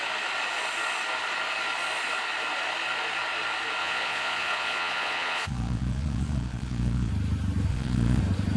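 A bench grinder running with a metal part held against its spinning wheel: a steady grinding noise with a faint motor whine. About five and a half seconds in it cuts abruptly to a car engine idling, a deep rumble from its twin exhaust pipes that gets louder a second later.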